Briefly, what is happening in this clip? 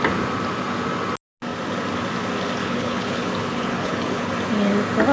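A steady hum with a thin, even whine underneath the stirring of macaroni in a pan.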